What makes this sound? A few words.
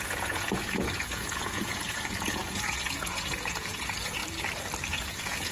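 deep frying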